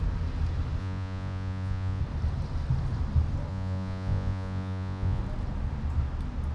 all the mornings of the ... - apr 2 2013 tue